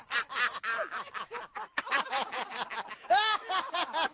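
Men laughing heartily together in fast, repeated bursts, getting louder and higher about three seconds in.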